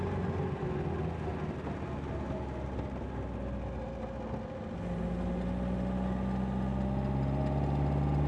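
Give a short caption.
1953 MG TD's four-cylinder XPAG engine pulling the car along the road.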